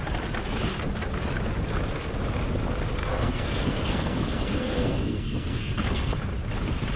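Wind buffeting the microphone and tyres rumbling over a dirt trail as a mountain bike descends at speed, with scattered short clatters from the bike.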